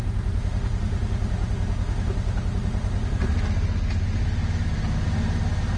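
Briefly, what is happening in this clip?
Kawasaki Teryx 4 side-by-side's V-twin engine running steadily as the machine drives along a dirt trail, heard from inside the cab.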